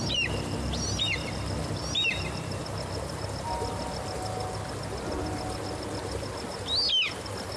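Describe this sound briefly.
A bird calling: about nine short, sharp calls that sweep downward in pitch, some in quick pairs, spread out with gaps between them.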